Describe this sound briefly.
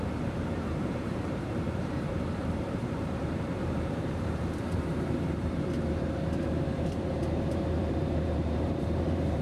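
Airbus A320 cabin noise in flight: the steady drone of the engines and rushing airflow.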